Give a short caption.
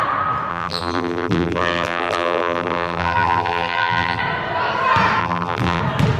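Live basketball game sound in a large gym: a basketball bouncing on the hardwood court amid indistinct shouts and calls from players, coaches and the bench.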